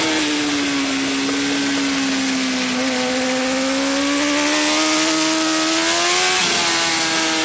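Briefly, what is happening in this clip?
Suzuki GSX-R1000 K5 superbike's inline-four engine at high revs, heard onboard from behind the screen. Its pitch climbs.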